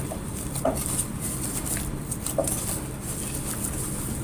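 A hand kneading soft, oiled maida dough in a steel vessel: quiet pressing and squishing, with two light knocks against the pot, one about a second in and one past two and a half seconds.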